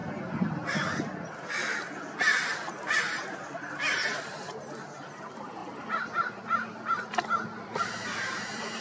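A crow cawing, about five harsh caws in the first half, followed by a quick run of short chattering notes. A steady low drone runs underneath.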